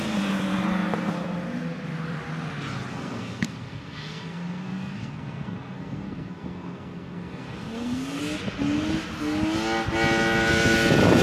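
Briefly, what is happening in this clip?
Nissan S-body drift car's engine revving up and down over and over as it drifts past, with tyres squealing.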